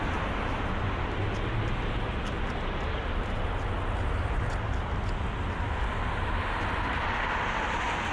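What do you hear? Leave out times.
Boeing 767-300ER's twin jet engines at takeoff thrust: a loud, steady rushing jet noise that swells and eases several times as the airliner rolls down the runway, lifts off and climbs away.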